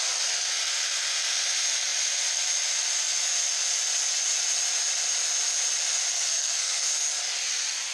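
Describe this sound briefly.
A handheld electric rotary grinder grinding screws flush inside a Yamaha Banshee clutch cover. A few handling clicks come first.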